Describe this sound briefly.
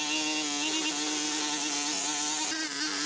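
Small petrol-engine garden power tool running at high speed, a steady buzzing drone that briefly drops in pitch a couple of times as the throttle eases.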